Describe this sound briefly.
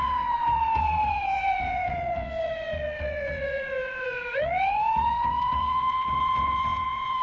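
Wailing emergency-vehicle siren.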